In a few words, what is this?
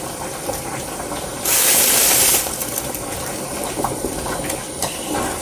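water tap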